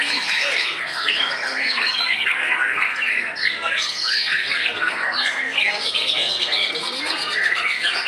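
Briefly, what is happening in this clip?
Many caged white-rumped shamas (murai batu) singing at once in a songbird contest: a loud, unbroken chorus of overlapping whistles and fast trills, no single bird standing out.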